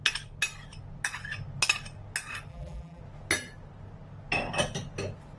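Metal spoon clinking and scraping against white ceramic bowls while scraping sauce out of a small bowl: a string of short sharp clinks, spaced about half a second apart at first, then a quick cluster of them near the end.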